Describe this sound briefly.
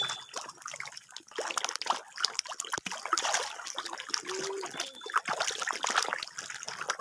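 A dense crowd of magur (walking catfish) thrashing at the pond surface, making a continuous patter of small splashes and churning water.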